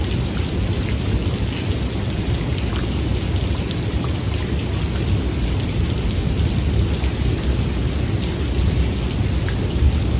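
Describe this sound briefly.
Steady rain falling, a constant hiss full of small drop ticks.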